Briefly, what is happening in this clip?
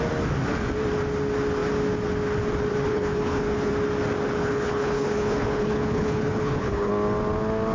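Suzuki Hayabusa's inline-four engine heard from the rider's seat at highway speed, with steady wind rush over the microphone.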